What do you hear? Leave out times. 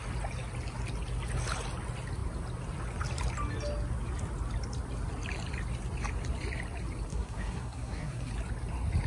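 Small waves lapping faintly at the shoreline, with a low, steady rumble underneath.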